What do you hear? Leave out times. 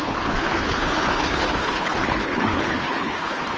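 Sea water washing and lapping against shoreline rocks, a steady rushing noise.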